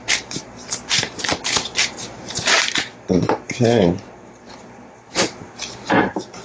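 A tarot deck being shuffled by hand: a quick run of card clicks for about three and a half seconds. Then comes a short vocal sound falling in pitch, and a card is snapped down onto the table, sharply and loudly, a little before the end.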